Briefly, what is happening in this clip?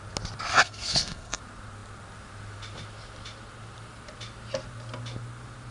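Handling noise.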